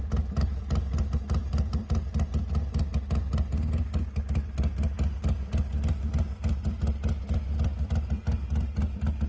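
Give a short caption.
1974 Laverda 750 SFC's air-cooled parallel-twin engine idling steadily just after being started, with an even, fast exhaust pulse.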